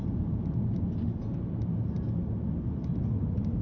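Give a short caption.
Steady low rumble of a car's road and engine noise heard from inside the cabin while driving at speed.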